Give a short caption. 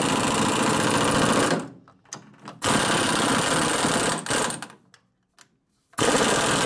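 Impact wrench run in three bursts, running a Loctited nut down onto a splined shaft with a fast, even hammering rattle that stops dead between bursts.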